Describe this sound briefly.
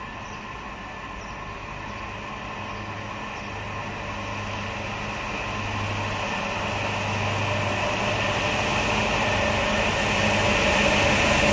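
Two TCDD DE 22000-class diesel-electric locomotives hauling a passenger train past.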